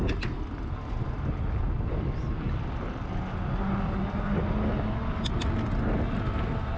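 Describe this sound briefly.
Knobby fat-bike tyre humming on asphalt while riding.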